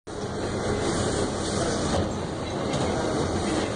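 Steady rumble and hum inside an R68 subway car standing at a station platform, with a single sharp click about two seconds in.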